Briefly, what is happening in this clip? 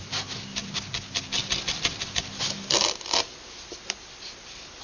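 Felting needle stabbing rapidly into wool on a foam felting pad.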